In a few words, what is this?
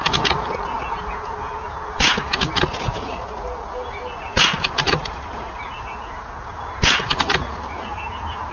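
rifle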